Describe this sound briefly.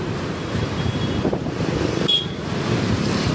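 Wind rushing over the phone's microphone on a moving motorbike, with road and traffic noise underneath.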